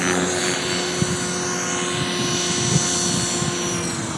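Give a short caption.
Align T-Rex 500 electric RC helicopter's motor and rotor whine.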